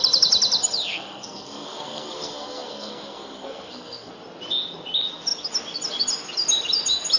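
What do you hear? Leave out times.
Caged European goldfinch (chardonneret) trained in the limpio style, singing two long phrases of fast repeated high notes.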